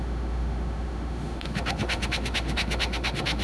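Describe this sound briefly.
A coin scratching the silver coating off a paper scratch-off lottery ticket in quick back-and-forth strokes, in three long spells with short pauses between.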